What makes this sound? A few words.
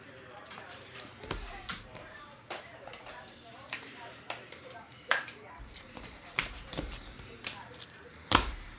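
handling noise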